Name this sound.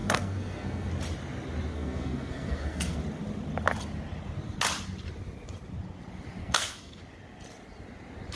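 marching footsteps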